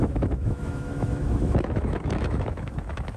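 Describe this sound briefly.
Motorboat engine running steadily under way across a lake, its hum mixed with heavy wind noise on the microphone and rushing water.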